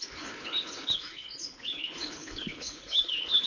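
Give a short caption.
Songbirds singing in a fast run of short, high chirping notes, over the steady crunch of a walker's footsteps.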